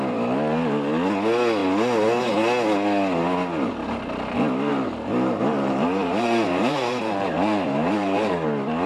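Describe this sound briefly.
Dirt bike engine being ridden over rough bush ground, its revs rising and falling constantly with the throttle.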